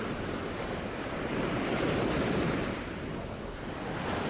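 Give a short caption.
Small waves washing onto a sandy beach, with wind buffeting the microphone.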